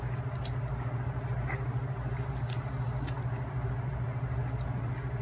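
Newborn puppies nursing, with small suckling and smacking clicks scattered over a steady low hum.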